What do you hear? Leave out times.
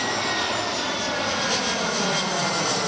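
Twin-engine jet airliner passing low overhead on approach.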